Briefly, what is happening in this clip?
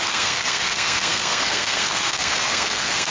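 Steady rain falling, a continuous even hiss with a few sharper drop ticks scattered through it.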